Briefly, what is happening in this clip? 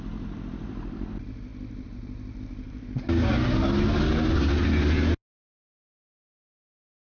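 A motorcycle's engine, the rider's Suzuki Bandit 600 inline-four, heard through a helmet camera.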